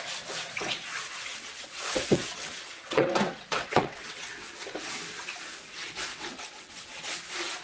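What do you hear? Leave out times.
Water sloshing and splashing in a plastic basin while a sponge scrubs loosened burnt-on carbon off the outside of a metal baking tray, with several sharper splashes along the way.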